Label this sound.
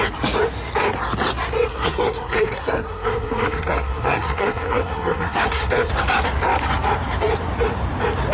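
dog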